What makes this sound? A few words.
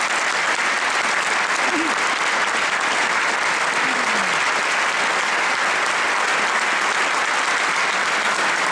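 applause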